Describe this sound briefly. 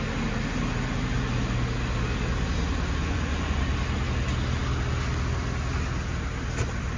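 2007 Chevy Silverado 1500's 5.3-litre V8 running steadily at idle.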